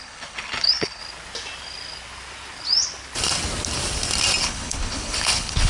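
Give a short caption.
Outdoor ambience: short rising bird chirps repeat over a steady background hiss, with scattered rustles and footfalls in vegetation.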